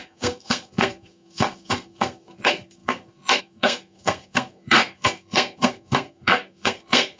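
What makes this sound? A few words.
knife chopping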